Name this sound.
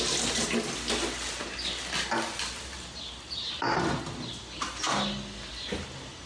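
water tap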